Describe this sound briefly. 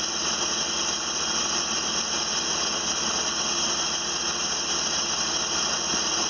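Timberking 2000 bandsaw mill's engine running steadily, with no cut being made.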